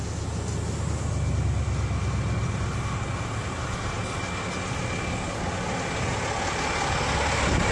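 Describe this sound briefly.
Road traffic heard from a moving bicycle, with steady wind rumble on the microphone.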